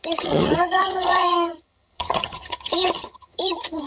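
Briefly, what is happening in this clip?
Mostly speech: a voice talking in three short spells, with small clicks and rustles in between.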